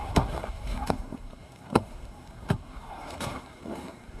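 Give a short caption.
Water and ice slush stirring in an ice-fishing hole.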